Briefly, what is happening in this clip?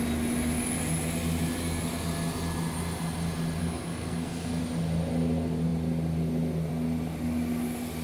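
Chiltern Railways diesel multiple unit pulling away, its underfloor diesel engines running with a steady low engine note and rolling wheel noise.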